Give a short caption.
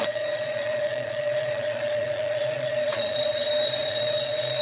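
Steady, even whir of a motor-driven air blower feeding the foundry's coal-fired melting furnace.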